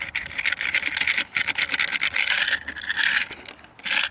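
Toy train rattling and clicking quickly as it rolls along its track, with one short scrape about four seconds in.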